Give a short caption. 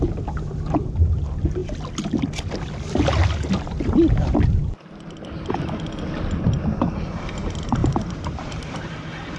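Water slapping against the hull of a drifting Yamaha Waverunner jetski, with scattered small knocks and clicks from handling fishing rods and gear.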